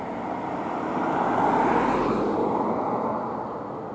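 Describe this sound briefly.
A vehicle passing by.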